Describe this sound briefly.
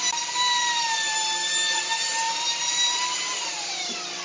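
An electric plunge router runs with a steady high whine while routing bow-tie recesses in the wood.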